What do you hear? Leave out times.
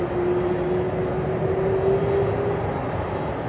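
Boeing 747-400D jet engines running with a steady whine whose pitch creeps upward.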